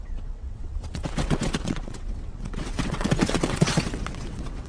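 Bharal (blue sheep) hooves clattering on rock and loose stones as the herd bolts in alarm: a rapid, irregular run of clicks and knocks that builds about a second in and thins out near the end.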